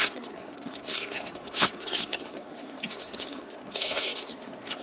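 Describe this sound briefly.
Plastic poly bags crinkling and rustling in irregular bursts as bagged football jerseys are handled and unfolded.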